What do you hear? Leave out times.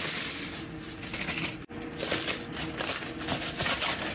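Metal baking tins knock a few times as they are pulled from the oven.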